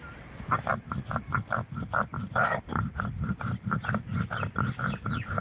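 Stone roller of a shil-nora grinding stone worked back and forth over the flat stone slab, grinding cumin seeds into paste: rhythmic scraping grinding strokes at about four a second, starting about a second in.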